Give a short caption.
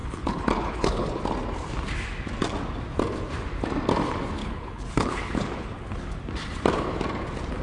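Tennis balls struck with a racket on serves and bouncing on a hard court, a string of irregular sharp pops and thuds echoing in a large indoor tennis hall.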